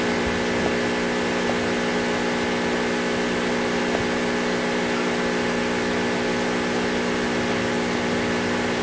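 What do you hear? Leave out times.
Fluorescent light buzzing with a steady electrical hum that holds the same pitch and level.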